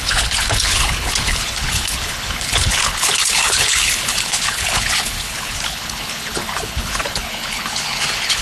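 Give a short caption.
Water trickling and splashing, with scattered small knocks and clicks over a steady low rumble.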